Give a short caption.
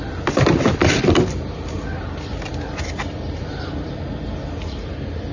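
Packaging being handled: crinkling plastic wrap and cardboard give an irregular run of crackles and clicks.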